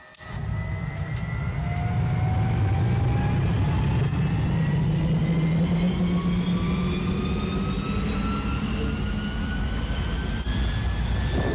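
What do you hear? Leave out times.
Spirit of Australia II's Bristol Siddeley Orpheus turbojet being started.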